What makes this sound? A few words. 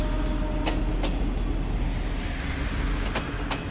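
train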